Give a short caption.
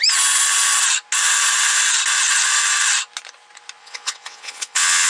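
Small electric food processor grinding dry oats into flour in four pulses of high-pitched motor whir.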